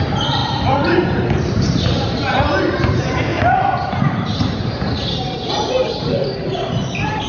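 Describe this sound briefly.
Live basketball game in a large, echoing gym: a basketball bouncing on the hardwood floor among overlapping shouts and chatter from players, coaches and spectators.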